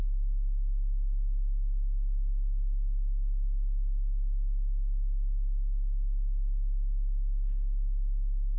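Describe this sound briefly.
Steady low electrical hum with a stack of overtones, with a few faint clicks over it.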